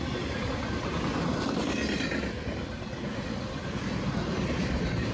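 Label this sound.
freight train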